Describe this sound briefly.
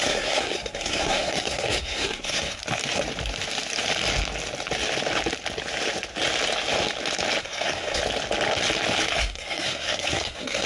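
Newspaper packing being crumpled and pulled apart by hand.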